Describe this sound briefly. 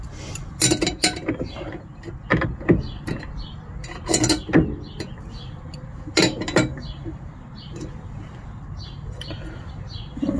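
Metal wrench clinking and clicking on a mower's blade bolts as they are hand-tightened.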